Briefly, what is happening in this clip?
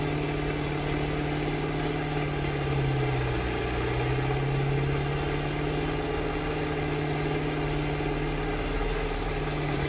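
Tub grinder grinding round hay bales: a loud, steady diesel engine drone over the grinding noise.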